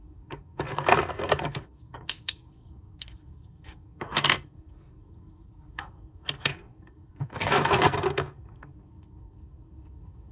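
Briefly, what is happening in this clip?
Hard plastic Mr. Potato Head parts clicking and clattering as they are handled, picked from a plastic storage bin and set down on a table.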